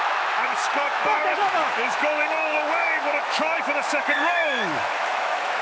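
Stadium crowd cheering a try in rugby union, a steady roar with voices rising and falling over it.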